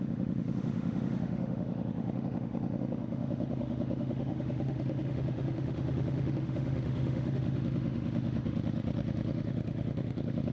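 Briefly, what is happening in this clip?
2014 Yamaha YZF-R1's 1000cc crossplane-crank inline four idling steadily through aftermarket Toce slip-on exhausts.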